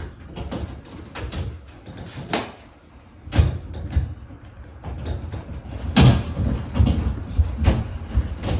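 Hand work at a metal wall-mounting plate for PER pipes: irregular knocks, clicks and handling noise as parts are fitted and adjusted, with one sharper knock a little past six seconds in.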